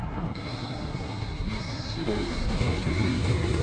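A performance car's engine idling with a steady, deep rumble, with a faint high whine on top from about half a second in. Heard up close, it sounds crazy.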